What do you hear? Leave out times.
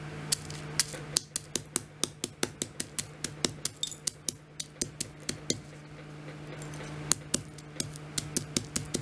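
Granite mortar and pestle pounding Thai chilies, shallots and garlic.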